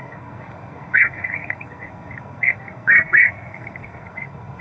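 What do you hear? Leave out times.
Asian green bee-eater calling.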